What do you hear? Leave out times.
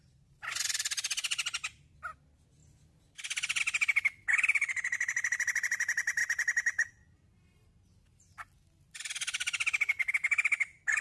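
White-crested laughingthrush calling loudly in bouts. Each bout opens with a falling note and runs into a fast, rattling pulsed note held at one pitch.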